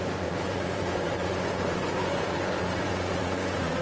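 Diesel engine of a Hitachi 870 long-reach demolition excavator running steadily, a constant low hum under a broad machine rumble, with a single sharp click near the end.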